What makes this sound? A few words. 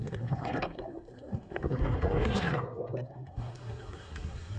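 underwater water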